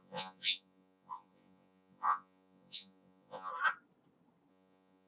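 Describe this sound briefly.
African grey parrot chattering: a run of short, separate speech-like syllables mixed with sharp hissy clicks, with gaps between them.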